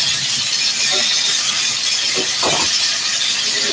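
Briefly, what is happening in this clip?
Pineapple and peppers sizzling steadily in butter in a hot wok, with a few faint clicks as a piece of onion is cut by hand into the pan.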